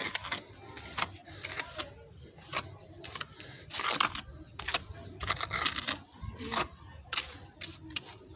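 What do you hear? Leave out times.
A trowel scraping and spreading wet cement mortar along the edge of a concrete slab, in a quick run of short, irregular strokes.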